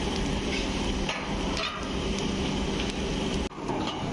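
Steady factory din around a steaming velvet dye vat, with a low machine hum and steam hiss, broken by a few irregular metallic knocks and clanks from the hand-turned winch reel and its iron frame.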